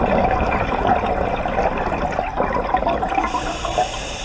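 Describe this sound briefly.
Scuba diver breathing through a regulator underwater.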